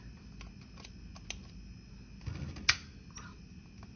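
Small plastic and metal clicks and taps as a new three-pole HVAC contactor is handled and its plunger pressed in to work the clipped-on auxiliary switch, with one sharp click about three seconds in.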